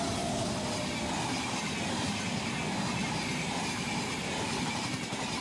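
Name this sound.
passenger train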